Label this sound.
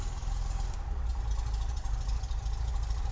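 aircraft engine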